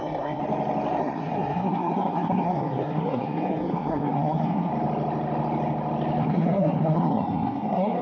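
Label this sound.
tractor engine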